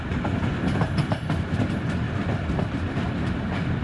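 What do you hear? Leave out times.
Passenger train in motion: steady rolling noise and wheel clatter on the rails.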